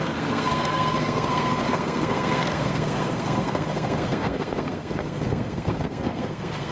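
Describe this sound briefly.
Kamov Ka-26 helicopter with its two nine-cylinder Vedeneyev M14V-26 radial engines and coaxial rotors.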